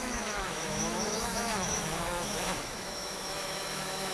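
Quadcopter drone hovering close by, its propellers giving a buzzing whine. The pitch wavers up and down for the first few seconds as the motors change speed, then steadies.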